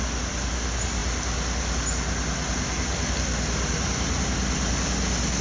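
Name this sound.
train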